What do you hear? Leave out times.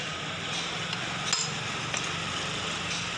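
A few sharp metal clinks from a socket wrench working the bolts on a TVS XL Super 70cc moped engine, over a steady low hum.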